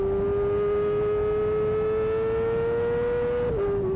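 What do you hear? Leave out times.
2019 Yamaha R6's inline-four engine through an Akrapovic Evolution Racing exhaust, running at high revs while riding.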